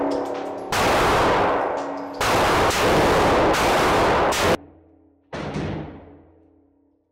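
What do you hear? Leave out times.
Rapid gunfire from an AK-pattern pistol in an indoor range.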